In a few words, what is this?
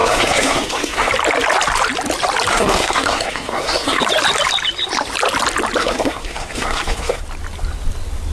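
water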